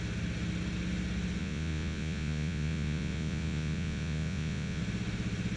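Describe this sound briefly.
De Havilland Beaver's nine-cylinder Pratt & Whitney radial engine running steadily at low power, heard from inside the cockpit as the floatplane taxis on the water.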